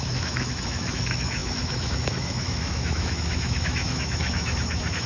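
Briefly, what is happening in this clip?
Siberian husky panting with quick, rhythmic breaths as it walks close by, over a steady low rumble.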